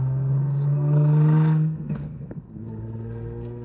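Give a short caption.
A car engine accelerating.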